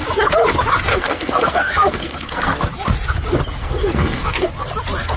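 Several chickens clucking, many short calls overlapping, with a few sharp clicks among them.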